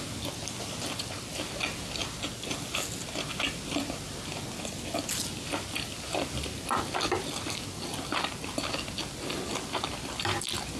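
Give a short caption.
A person chewing and biting crunchy food close to the microphone.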